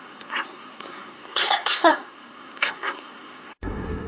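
A sleeping calico cat making about six short, falling meows in loose pairs, the loudest in the middle.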